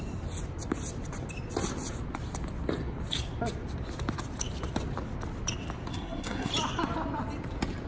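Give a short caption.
Tennis rally on a hard court.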